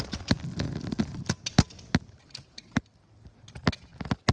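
A run of sharp, irregular clicks and knocks, roughly three a second, over a low rumble that fades after about two seconds.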